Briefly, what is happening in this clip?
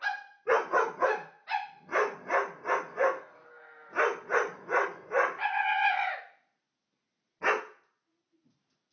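Doberman barking repeatedly, in fast runs of several barks with short pauses between.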